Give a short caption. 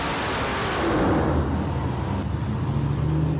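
Aluminum GM L33 5.3-liter LS V8 with long-tube headers running on an engine dyno.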